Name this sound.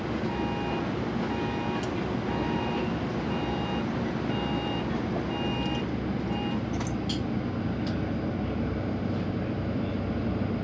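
train doors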